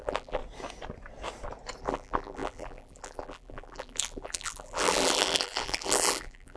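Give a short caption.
Close-miked eating of a large tiger prawn: repeated crunches of the shell being bitten and chewed.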